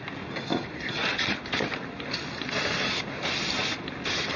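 WD-40 aerosol can spraying penetrating oil onto a turbocharger's turbine housing in several hissing bursts, short at first and longer near the end, to free a sticking wastegate.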